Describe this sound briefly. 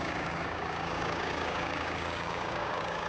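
Air-ambulance helicopter coming down to land and running on the ground, a loud steady rotor and engine noise with a low hum.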